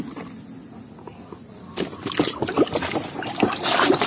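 Hand sloshing and swishing through a basin of muddy, soapy water, starting with a splash about two seconds in and growing busier and louder toward the end; before that only a faint low background.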